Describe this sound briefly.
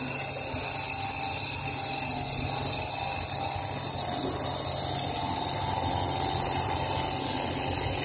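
CNC wood lathe turning a small stair baluster: the spindle motor hums steadily under the high hiss of the cutter shaving the spinning wood.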